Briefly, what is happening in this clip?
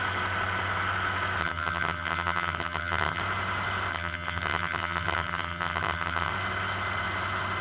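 Vintage farm tractor engine running steadily at road speed.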